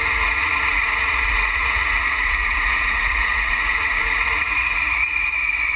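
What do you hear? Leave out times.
Triumph Tiger Explorer adventure motorcycle riding along a gravel track, heard from a camera mounted low on the front fork: a steady, muffled engine and wind rumble with a constant hiss and a faint engine tone that comes and goes.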